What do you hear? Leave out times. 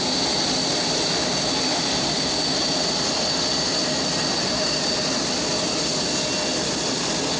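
Jet airliner engines running loud and steady: a broad rush with a fixed whine.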